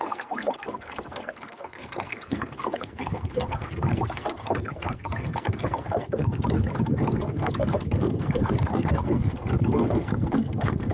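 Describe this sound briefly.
Water lapping and slapping irregularly against the hull of a small wooden boat.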